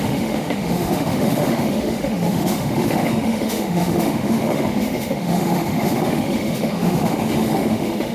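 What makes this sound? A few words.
train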